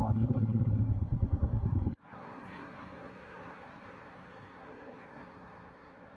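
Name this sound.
motorcycle engine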